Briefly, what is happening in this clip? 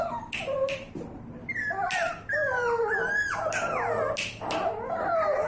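Fox terrier puppies whimpering and whining in many short, high squeaks that rise and fall, over and over, with sharp clicks scattered among them.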